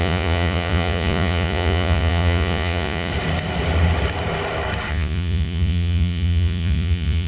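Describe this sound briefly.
Cessna 208B Caravan's PT6A turboprop engine and propeller running steadily, with rushing airflow, through the touchdown and rollout of a landing.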